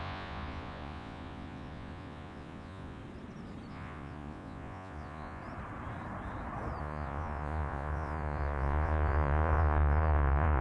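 Boeing 737 airliner's jet engines after touchdown. The engine noise fades to a low steady rush, then rises again over the last few seconds into a loud low roar as reverse thrust is applied to slow the jet on the runway.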